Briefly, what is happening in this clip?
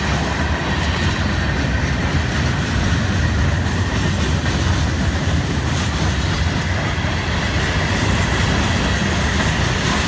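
Loaded hopper and gondola cars of a Florida East Coast Railway freight train rolling past close by: a steady rumble of steel wheels on rail, with a thin high wheel squeal held under it.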